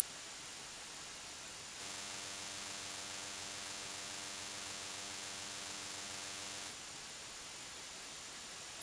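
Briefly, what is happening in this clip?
A pure sine-wave test tone at 11,307 Hz, a single very high-pitched whistle held steady at one pitch and level throughout, played to test speakers or shake water and dust out of them.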